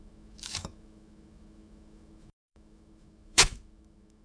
Sound effects > Objects / House appliances
sounds of watermelon meat being cut or stabbed with a knife part 2. can work for as a bass or used for punching or kicking characters.
cut, cutting, foley, food, fruit, kitchen, knife, slice, slicing, stab, stabbing, watermelon